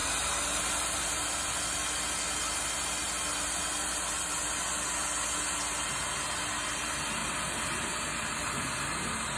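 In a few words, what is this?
CNC router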